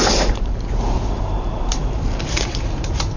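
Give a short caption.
A soft rustle.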